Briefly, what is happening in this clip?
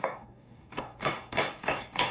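Kitchen knife mincing garlic cloves on a plastic cutting board.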